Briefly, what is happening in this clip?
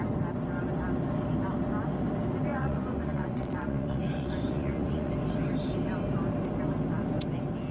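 Steady in-flight cabin drone of a Boeing 737 heard from a window seat over the wing: engine and airflow noise with a steady hum.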